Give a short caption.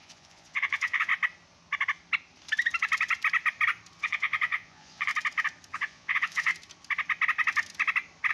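Yellow-vented bulbul calling noisily: rapid runs of chattering notes broken by short pauses.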